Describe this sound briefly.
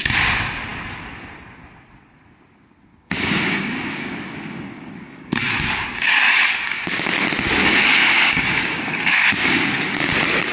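Aerial firework shells bursting.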